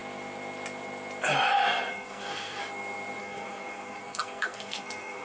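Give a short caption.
Electric pottery wheel running with a steady motor hum while hands work wet clay on the spinning hump.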